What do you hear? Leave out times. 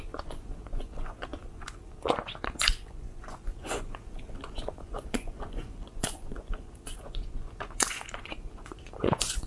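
Close-miked biting and chewing of soft cream-filled ice cream bread, with many short mouth clicks and smacks.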